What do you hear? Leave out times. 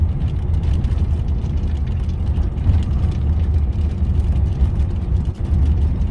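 Steady low engine and tyre rumble inside a vehicle driving along a rough, narrow country lane.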